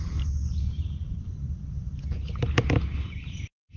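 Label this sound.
fish splash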